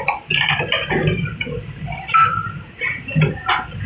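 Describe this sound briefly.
Cloth strips being handled and set in place at a hand-wheel sewing machine: light rustling with a few small, irregular clicks.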